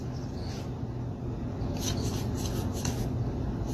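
Baseball trading cards being handled and slid against each other as a pack is sorted, with soft scrapes about two and three seconds in, over a low steady hum.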